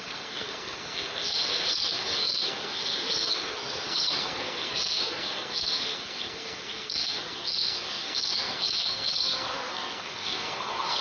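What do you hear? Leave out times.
Garden nature ambience.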